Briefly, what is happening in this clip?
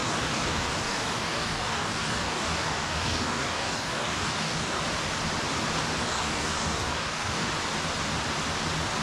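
Steady rain falling on the water of a swimming pool, an even patter of drops that keeps on without a break.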